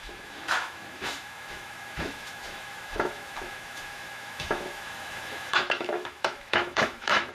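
A few faint scattered knocks over a faint steady high tone, then, about five seconds in, a quick run of loud, sharp knocks and clatter as a cardboard box and its contents are handled close to the microphone.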